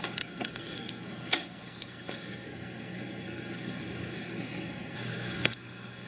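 Steady mechanical hum of a running desktop computer's cooling fans, with a few small clicks and knocks scattered through it.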